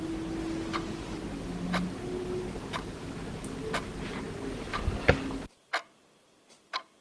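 A clock ticking about once a second over faint room hum. The hum cuts off suddenly near the end, leaving only the ticks.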